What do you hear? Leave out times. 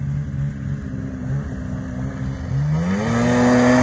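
Snowmobile engine running steadily at a distance.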